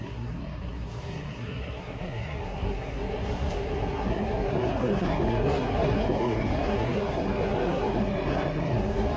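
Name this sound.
train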